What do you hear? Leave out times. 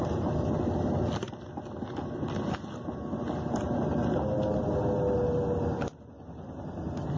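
Brastemp BWL11 top-load washing machine spinning its basket in the spin cycle after the wash, a steady mechanical running with a whining tone that comes and goes several times.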